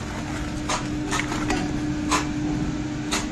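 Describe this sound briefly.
Doppelmayr chairlift bottom station running with a steady hum and low rumble, with a dozen or so sharp metallic clinks and clacks scattered through it.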